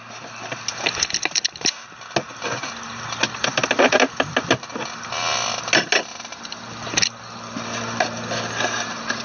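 Screwdriver prying at the plastic glove box light and trim of a Mercedes W123 dashboard: a run of sharp plastic clicks, taps and small rattles, bunched together about four to five seconds in.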